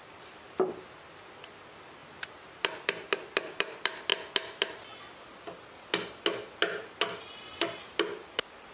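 Hammer tapping a round metal part down into the bore of a cast-iron machine housing as it is reassembled. One blow comes about a second in, then a quick run of about nine lighter taps at roughly four a second, then slower, louder ringing taps near the end.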